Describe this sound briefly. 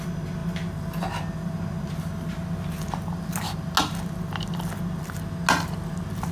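Metal fork tossing a shredded cabbage and carrot salad in a bowl.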